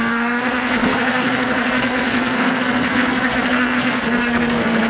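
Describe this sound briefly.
Sport motorcycle engine running hard at track speed, heard from on the bike with steady wind rush.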